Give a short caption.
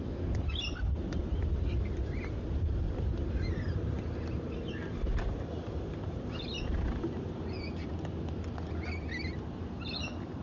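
Parrots, a rainbow lorikeet and sulphur-crested cockatoos, giving scattered short, high chirps and squeaks at close range.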